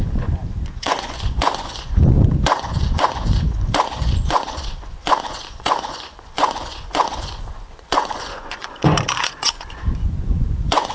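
Semi-automatic pistol firing a string of about fifteen shots, many as pairs about half a second apart, with a low rumble between the shots.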